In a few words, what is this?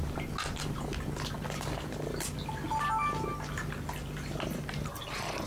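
cat purr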